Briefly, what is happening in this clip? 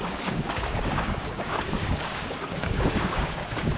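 Flat dragon boat paddle blade stroking through seawater beside an outrigger canoe: splashing and rushing water, with wind buffeting the microphone.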